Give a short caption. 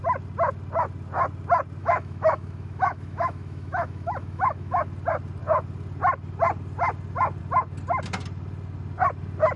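German Shepherd barking over and over.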